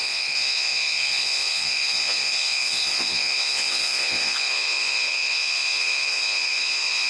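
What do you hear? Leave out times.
Steady night chorus of insects: a continuous shrill chirring held at two or three pitches. A few faint crackles come from a small wood campfire.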